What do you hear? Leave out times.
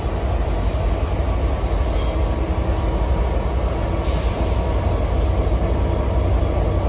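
Diesel locomotive idling close by: a steady, loud low rumble.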